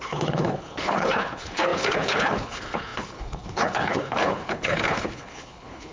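A run of scraping and knocking bursts as a bolted metal plate beside the gearbox is worked loose and pulled off, its two 10 mm bolts just removed.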